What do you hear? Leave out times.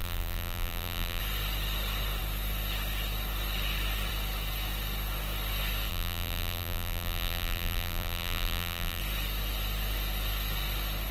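Hot-air rework station blowing steadily onto a phone logic board to melt the solder under a connector.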